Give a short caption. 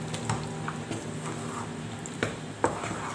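Fried chicken pieces being added to the gravy in the pot: a few soft knocks and clicks from the spoon and bowl, with wet squelches.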